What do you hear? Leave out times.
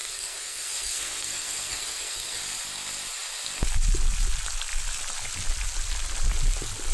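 Bacon strips sizzling in a cast-iron skillet over a campfire.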